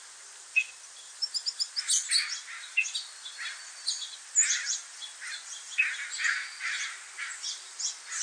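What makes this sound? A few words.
songbird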